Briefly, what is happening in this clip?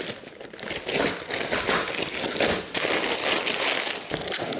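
Christmas wrapping paper crinkling and crumpling in irregular bursts as it is scrunched and folded around a present.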